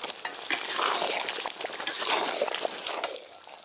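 Thick meat curry being stirred in a steel kadai with a long metal ladle: wet, sloppy stirring sounds with light clicks of the ladle on the pan. It fades near the end. The curry is at the stage where the oil has begun to separate from the meat.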